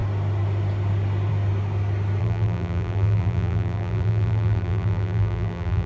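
Steady low hum with a faint, even hiss above it, unchanging throughout.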